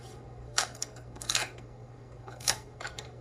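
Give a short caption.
A few short plastic and metal clicks and rattles as kitchen containers are handled, over a steady low hum.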